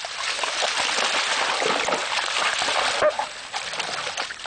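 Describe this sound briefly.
Dogs splashing through shallow water as they play-fight.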